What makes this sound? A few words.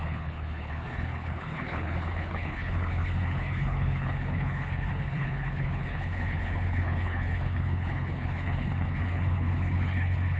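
diesel engine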